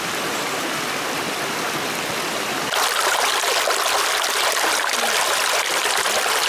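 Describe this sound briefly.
Mountain stream running over rocks.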